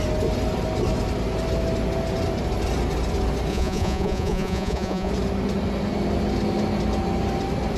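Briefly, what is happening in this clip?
Scania K320UA bus heard from inside the passenger saloon: the engine and drivetrain run with a steady low drone and a thin whine.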